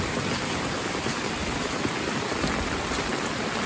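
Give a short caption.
Steady rain falling on the ground and roofs.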